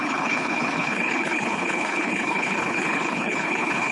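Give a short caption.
Diesel engine of a Tata LPT 909 truck idling with a steady clatter. The sound changes abruptly several times where the recording is cut.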